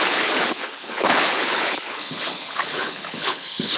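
Angle grinder with a cutting disc cutting through a painted metal roof sheet: a loud, steady hiss of disc on metal that dips briefly twice as the disc is eased off and set back into the cut.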